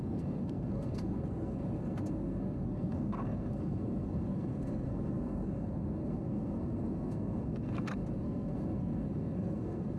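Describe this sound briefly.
Steady cabin noise of an airliner climbing after takeoff, heard from inside the cabin: an even jet-engine and airflow rumble with a steady hum running through it.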